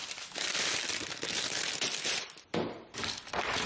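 A kitchen knife crunching and crackling through a hard-coated caramel apple on a paper plate, in a run of short, irregular crunches.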